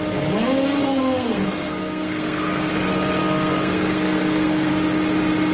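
Trawler's net winch and engine running steadily under load as the codend of the trawl is hauled up the stern ramp, with a whine that rises and then falls in pitch about a second in.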